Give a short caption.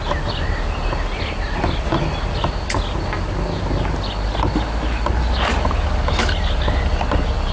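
Outdoor pond ambience: scattered sharp clicks and short faint high chirps, likely from wildlife around the water, over a steady low rumble.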